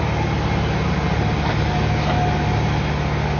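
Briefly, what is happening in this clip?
Kobelco Yutani SK045 hydraulic excavator's diesel engine running steadily under work, with scattered knocks and clatter as the bucket digs and scrapes through ground, stumps and roots.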